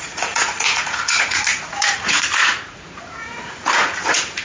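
A small cardboard blind box handled and squeezed in the hands: a run of light clicks, taps and crinkles. The handling pauses about three seconds in, and a brief faint squeaky tone is heard in the pause.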